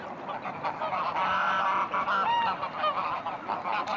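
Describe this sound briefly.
A group of greylag geese honking and gabbling without a break.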